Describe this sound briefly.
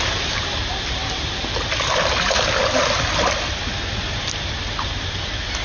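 Water splashing and sloshing as monkeys swim in a pool.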